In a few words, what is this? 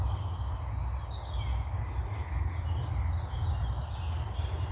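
bird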